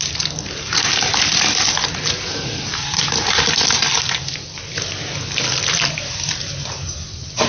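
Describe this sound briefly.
A water-soaked block of sand and cement crushed by hand in a pan of water: gritty, irregular crunching and crackling with wet squelching and sloshing.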